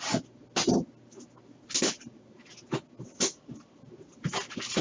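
Plastic shrink-wrap on a sealed trading-card hobby box crinkling and crackling as hands work it open, in a series of short, sharp rustles and scratches, about seven in all.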